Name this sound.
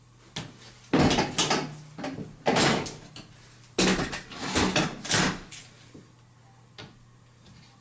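nail gun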